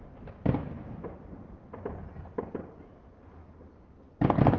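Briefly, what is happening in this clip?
Fireworks going off: continuous crackling and popping, laced with repeated short high screeches, and a series of heavy bangs.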